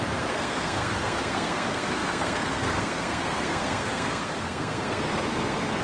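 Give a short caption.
Waterfall rushing steadily, a dense hiss of falling water.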